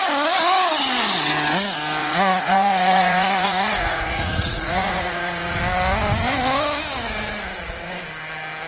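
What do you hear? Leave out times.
Radio-controlled off-road buggy's small engine, revving up and easing off again and again as it is driven. It makes a buzzing whine whose pitch keeps rising and falling quickly.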